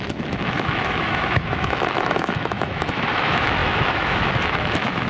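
Fireworks display: aerial shells bursting, with many quick small pops over a dense hiss and a few low thuds.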